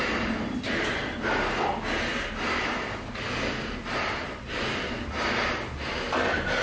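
A man breathing hard and fast, in a steady rhythm: he is out of breath and recovering between sets of burpees. A short tap comes near the end.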